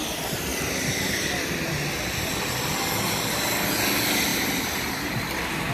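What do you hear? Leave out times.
Street traffic noise.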